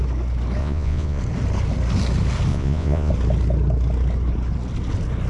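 A boat's engine droning steadily, with wind on the microphone and water noise. A light, rhythmic ticking, about four a second, comes and goes: a spinning reel being cranked.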